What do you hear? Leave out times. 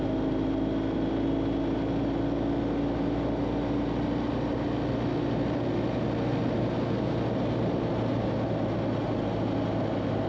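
BMW GS Adventure motorcycle engine running steadily at road speed, its pitch shifting slightly, with wind and road noise on the microphone.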